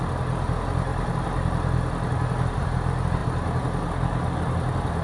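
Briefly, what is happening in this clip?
Steady motor traffic and road noise heard from a bicycle riding on city streets.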